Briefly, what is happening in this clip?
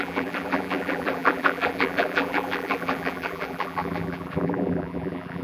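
Exhaust beats of the four-cylinder LMS Princess Coronation pacific No. 46233 Duchess of Sutherland, working hard as it accelerates up the incline.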